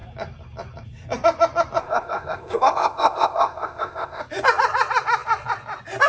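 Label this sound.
laughter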